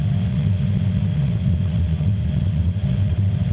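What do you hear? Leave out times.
Tunnel-hull race boat's engine running loud and steady at high revs under way.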